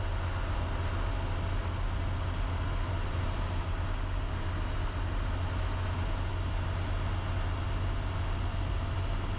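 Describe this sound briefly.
MaxxForce DT inline-six diesel of an IC CE school bus running steadily at highway cruising speed, heard inside the cab as a strong low drone over tyre and road noise.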